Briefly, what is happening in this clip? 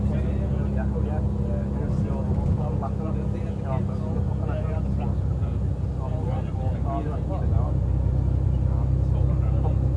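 Cummins diesel engine of a Volvo Olympian double-decker bus running under way, heard from inside the upper deck as a steady low drone.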